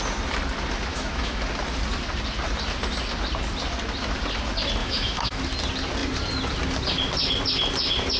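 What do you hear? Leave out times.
Dishes and utensils being handled while rice is served.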